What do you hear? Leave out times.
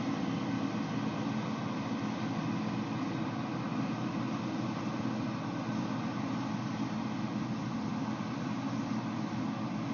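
Claas Lexion 660 combine harvester threshing: a steady drone of engine and threshing machinery with several held tones, slowly fading as it pulls away.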